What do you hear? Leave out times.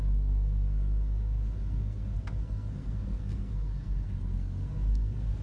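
Low engine rumble from inside a car creeping in stop-and-go traffic, the drone shifting up and down in strength a few times as the car moves on and slows.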